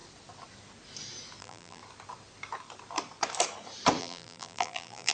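Irregular clicks and taps of a cardboard product box being handled and shifted on a tabletop. They begin about halfway in, after a near-silent stretch, and a few knocks stand out louder than the rest.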